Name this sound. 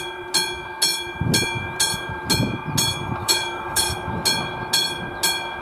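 crossing bell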